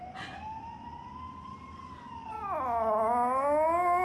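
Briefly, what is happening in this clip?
Dog howling.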